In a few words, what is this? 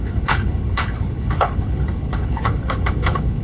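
helmet handling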